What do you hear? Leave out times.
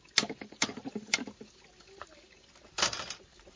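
Split bamboo strips of a lattice panel clicking and knocking against each other and against a machete as the panel is worked.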